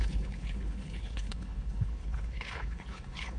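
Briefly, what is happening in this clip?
Crunchy bites and chewing of breaded fried chicken close to the microphone.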